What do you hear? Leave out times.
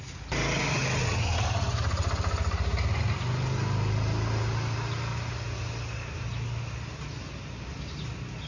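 Low, steady rumble of motor vehicle engines running nearby, like street traffic.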